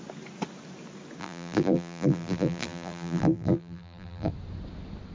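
A run of irregular knocks and clunks on the deck of a fiberglass bass boat, about a dozen over two to three seconds, from gear or fish being handled, heard over a steady hiss of rain.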